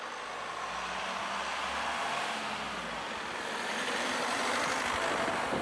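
A large motor vehicle passing close by: a low engine hum under tyre and road noise that grows louder, peaks near the end, then begins to fade.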